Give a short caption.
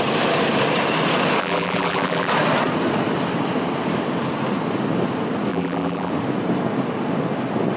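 Heavy dump trucks driving past, with loud engine and tyre noise.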